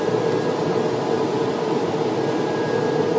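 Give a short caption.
Steady mechanical whirring rush, like a large fan or blower running.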